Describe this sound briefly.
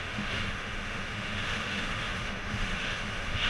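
Wind buffeting the microphone of a helmet camera on a bicycle riding along a paved highway, a steady rushing noise that rises and falls in gusts, with a few knocks.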